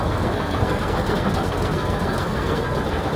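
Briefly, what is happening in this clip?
Classic single-deck bus's diesel engine running steadily at low revs as the bus reverses.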